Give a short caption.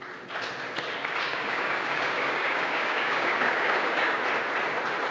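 Audience applauding.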